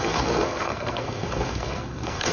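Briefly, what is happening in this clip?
Black plastic trash bag rustling and crinkling as gloved hands dig through it.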